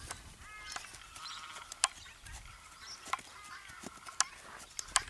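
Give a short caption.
A mare and foal walking on grass: scattered sharp knocks and soft footfalls from their hooves.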